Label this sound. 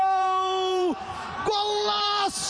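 man shouting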